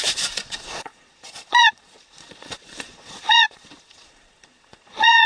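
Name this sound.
goose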